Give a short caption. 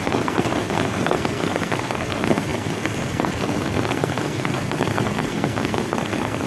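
Steady rain falling on the road and vegetation.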